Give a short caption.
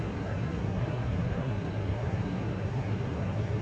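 Steady cockpit noise inside an Airbus A320 on approach with flaps 2 set: an even rush of airflow and cabin ventilation over a low hum, unchanging throughout.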